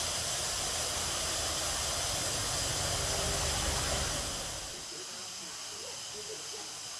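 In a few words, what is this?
steam locomotive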